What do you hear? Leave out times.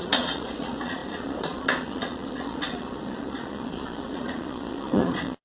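A thin metal tool scraping and scratching along the grout joints between ceramic floor tiles, raking out the joints to prepare them for regrouting.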